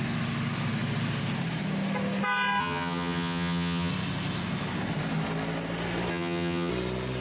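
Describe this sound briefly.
Road traffic on a wet road: several cars and a truck pulling away and passing, their engine notes rising as they accelerate, over a steady hiss of tyres on wet tarmac.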